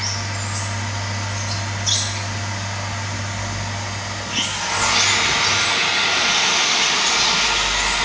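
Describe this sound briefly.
Small hand-held hair dryer running steadily, blowing on wet baby monkeys.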